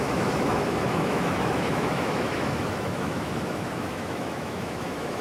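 Steady rushing sound of small sea waves breaking and washing onto a sandy beach.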